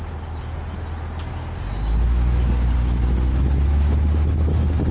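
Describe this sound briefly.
A car driving in city traffic, with a steady low engine and road rumble.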